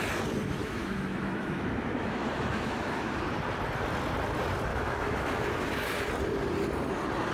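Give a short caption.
Steady wind and road noise while moving along the edge of a road, with several vehicles passing, each swelling up and fading away.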